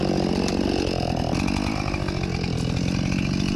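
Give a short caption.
Husqvarna 576XP two-stroke chainsaw running steadily, cutting into a poplar trunk.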